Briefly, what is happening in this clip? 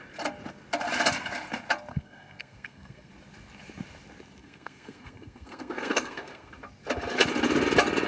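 Small portable generator being pull-started: a few short cranking bursts on the recoil cord.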